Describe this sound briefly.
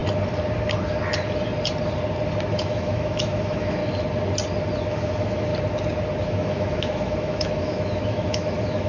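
Close-miked eating sounds of a mouthful of rice and prawn curry eaten by hand: irregular wet mouth clicks and smacks while chewing.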